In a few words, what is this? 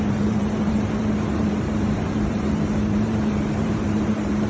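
hum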